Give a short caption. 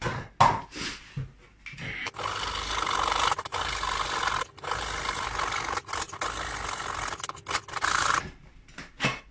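Handsaw cutting through a PVC sewer-pipe fitting.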